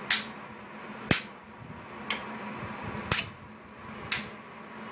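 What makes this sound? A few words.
oil mist detector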